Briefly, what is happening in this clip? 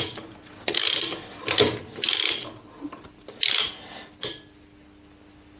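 Hand ratchet clicking in a dozen or so short bursts, stroke after stroke, as nuts on a Lambretta SST265 engine's cylinder are tightened down.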